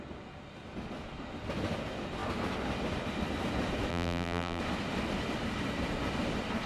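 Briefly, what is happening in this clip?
A Berlin S-Bahn electric train passing on a nearby track: wheels running over the rails with a high whine on top.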